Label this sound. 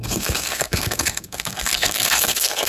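card pack wrapper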